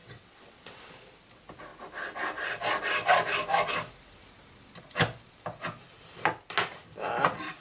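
Marker pen scratching in short strokes across a melamine-faced board while a cut line is marked out. Several sharp knocks follow partway through, as the square and tools are shifted on the table, and then a few more strokes near the end.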